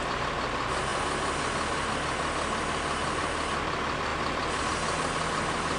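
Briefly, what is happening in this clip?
Heavy-equipment diesel engines, an excavator and a Mack dump truck, running steadily with a steady high whine over them.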